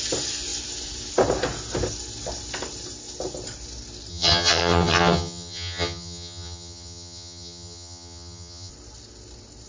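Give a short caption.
Food sizzling in a frying pan, with utensils stirring, scraping and clattering against the pan.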